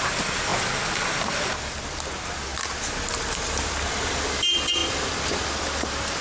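Steady street noise with a low hum, broken about halfway by a short double toot of a vehicle horn. A few light knocks come from raw whole chickens being handled in a plastic cooler.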